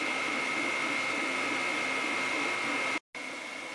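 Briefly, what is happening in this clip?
Elegoo Neptune 4 Plus 3D printer running a print: a steady high whine from its fans over the warbling hum of the stepper motors driving the print head.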